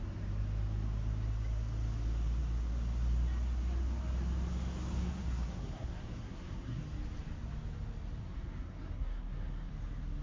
Soundscapes > Urban
The sound of being aboard a bus driving through a city
City, Trolley, Bus, Driving